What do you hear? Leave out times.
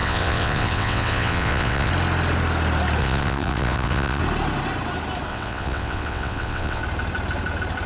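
Fiat 480 tractor's three-cylinder diesel engine running hard under load, the tractor and its loaded trolley bogged in wet, muddy ground.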